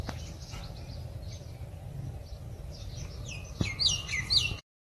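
A small bird giving a quick run of sharp, falling chirps over about the last second and a half, over a steady low outdoor rumble; the sound cuts off abruptly about four and a half seconds in.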